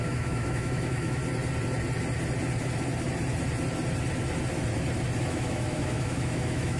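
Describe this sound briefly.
Narrow-gauge ZDM diesel locomotive's engine running steadily during slow shunting up to the coaches for coupling.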